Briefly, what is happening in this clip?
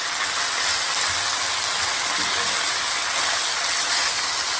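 Keema and pasta shells sizzling in a frying pan as they are stirred with a wooden spatula, a steady crackling hiss.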